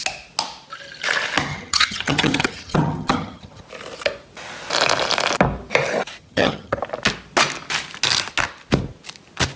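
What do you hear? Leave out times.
Close-up kitchen prep sounds: a knife cutting and tapping on a wooden cutting board.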